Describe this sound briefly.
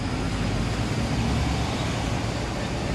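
Steady background rumble of road traffic, with low wind buffeting on the microphone.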